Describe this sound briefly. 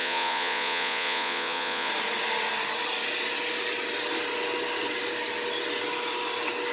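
Sanitaire SL4110A commercial upright vacuum cleaner running steadily on a carpet rug, its motor a constant loud hum with a steady whine.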